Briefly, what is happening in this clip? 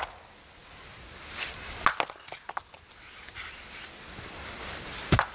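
Sharp, hard knocks of objects being handled and set down.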